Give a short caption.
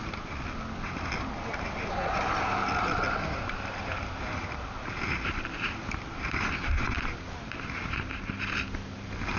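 Low, indistinct talk and handling noise on a fishing boat while a largemouth bass is landed and held.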